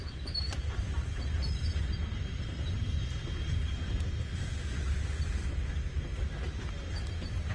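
A train rolling by with a steady low rumble and an occasional faint click.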